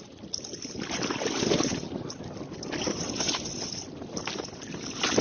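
Wind buffeting the microphone in gusts over choppy water slapping around a canoe.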